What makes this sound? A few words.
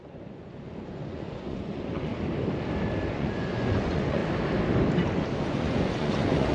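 wind and waves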